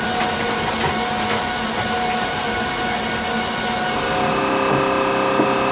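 Steady machine drone with held whining tones inside an AC-130 gunship's cabin, with a few light clicks. About four seconds in it switches to a different steady engine hum, with a sharp click near the end.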